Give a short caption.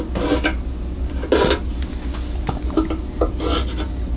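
A pen scratching marking lines on wood inside a steel-body resonator guitar, with scattered light knocks and taps against the body throughout.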